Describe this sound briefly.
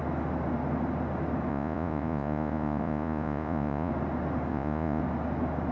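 Steady cabin noise of a Boeing 737-800 in flight, heard inside the cabin at a window seat: an even drone of the CFM56-7B turbofans and air rushing past the fuselage, with a low hum underneath.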